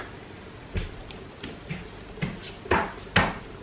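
A series of about five dull knocks and thumps from dumbbells being set down and handled on a wooden floor and exercise mat, the loudest two close together near the end.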